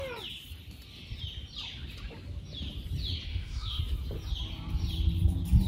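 A bird calling over and over outdoors, a short falling chirp about twice a second, with one louder, lower falling call near the start. A low rumble builds toward the end.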